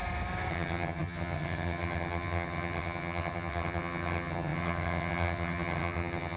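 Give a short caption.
Suzuki RG500 square-four two-stroke engine running hard at high revs on track, its pitch climbing and dropping as it accelerates and shifts gears, with short breaks at the changes. Wind rushes over the microphone throughout.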